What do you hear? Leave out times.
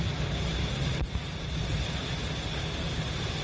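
Steady low rumble of a car driving on a wet expressway, heard inside the cabin.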